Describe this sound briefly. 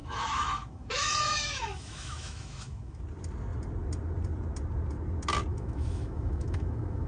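Recorded elephant trumpeting, played through the car's cabin speakers by the Mercedes voice assistant.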